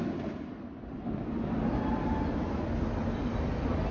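A steady low rumbling noise with no distinct bangs, in a lull between firework bursts. It dips briefly about a second in.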